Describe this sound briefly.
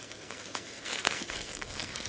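Cord rubbing and rustling against a wooden stick as it is wrapped and knotted, with scattered small clicks and taps.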